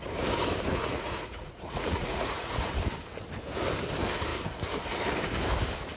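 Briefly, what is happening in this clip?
Wind buffeting a phone's microphone, with edges scraping and hissing over packed snow during a descent.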